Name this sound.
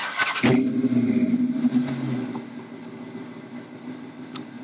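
car exhaust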